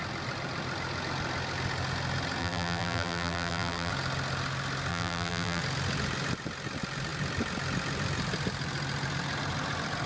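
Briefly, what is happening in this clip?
2010 Ram 2500's 6.7-liter Cummins inline-six turbo diesel idling steadily, heard close up from the open engine bay.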